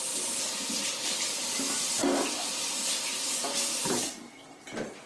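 Kitchen tap running into a sink, a steady rush of water that cuts off suddenly about four seconds in. A single loud knock sounds about two seconds in, and a couple of soft knocks follow after the water stops.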